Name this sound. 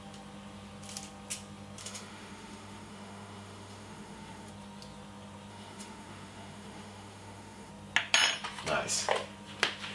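spoon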